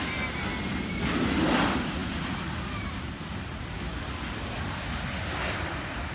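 Jet engines of a Boeing 737-700 on its landing rollout, a steady wide rushing noise that swells to its loudest about one and a half seconds in and then holds a little lower.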